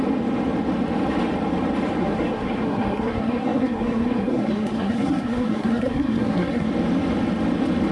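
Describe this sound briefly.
Steady running noise inside a moving electric train carriage: an even, unbroken rumble.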